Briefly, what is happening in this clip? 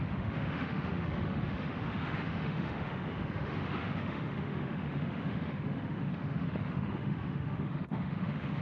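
A small motorboat's engine running steadily with water rushing against the hull as the boat crosses waves.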